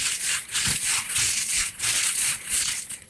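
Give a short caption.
Toilet brush bristles scratched close to the microphone, first in short separate strokes.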